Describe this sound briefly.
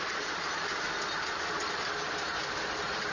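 Paper-converting machines running at speed, folding white paper into stacks: a steady, loud mechanical clatter of rollers and folding gear over a constant hiss.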